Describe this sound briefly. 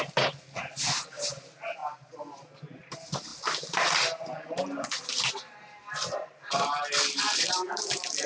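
Trading-card box and card stacks being handled on a glass counter: irregular sharp taps and knocks of cardboard and cards set down on the glass, with rustling and sliding of packs in between.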